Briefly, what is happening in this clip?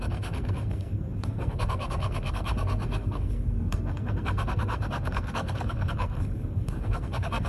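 A metal scratching tool scraping the silver latex off a scratch-off lottery ticket in rapid short strokes.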